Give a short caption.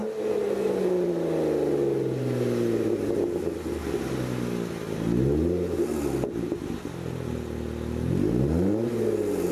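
3.6-litre Pentastar V6 of a Jeep Wrangler running through an aFe MACHForce HiTuck 2.5-inch stainless cat-back exhaust: revved in several short blips.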